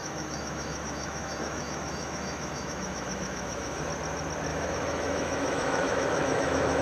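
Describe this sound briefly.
Crickets chirping in a fast, even pulse.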